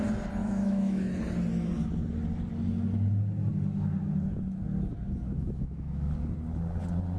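Track-day cars' engines running at speed: a Seven-style open sports car approaches and passes close by, followed by more cars' engines, the pitch shifting as they go through the corner.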